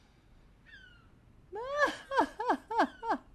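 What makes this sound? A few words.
laughter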